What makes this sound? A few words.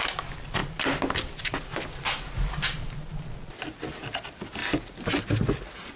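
plastic wrap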